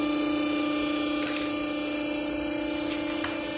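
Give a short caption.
Small hydraulic used-clothes baler's electric motor and hydraulic pump running with a steady hum.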